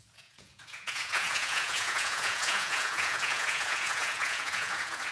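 Audience applauding, the clapping starting about a second in and then holding steady.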